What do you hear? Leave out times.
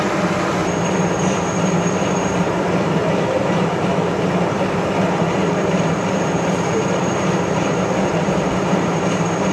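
Gear hobbing machine running steadily as its hob cuts teeth into a cast iron worm wheel blank: a continuous machine hum with a faint high whine that comes and goes.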